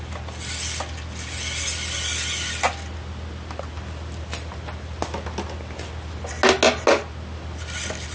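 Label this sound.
RC car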